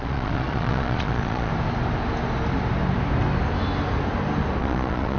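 Steady low rumble with an even hiss, and small birds chirping briefly several times high above it.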